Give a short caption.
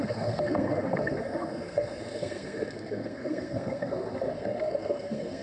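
Scuba divers' exhaled bubbles from their regulators, heard underwater.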